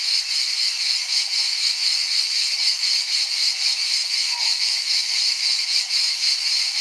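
A dense, steady chorus of chirring insects: a high, shrill sound with a fast pulsing texture.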